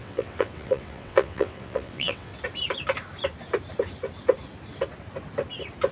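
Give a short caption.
A flock of young white broiler chickens clucking and peeping: a quick run of short low clucks with high chirps over them.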